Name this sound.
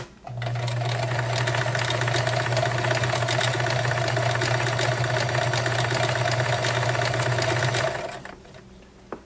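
sewing machine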